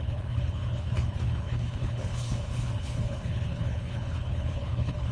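Steady low machinery hum, like an engine or ventilation droning, with a couple of faint clicks as the fish specimen is taken out of a plastic tray.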